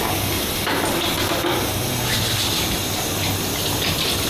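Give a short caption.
Tap water running steadily into a hand basin while hands are washed under it.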